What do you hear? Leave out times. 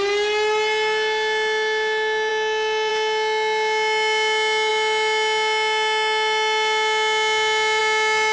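Rooftop E57 electromechanical siren sounding a real alarm, not a test.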